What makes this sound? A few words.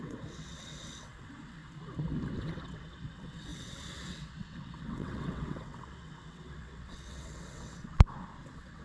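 scuba regulator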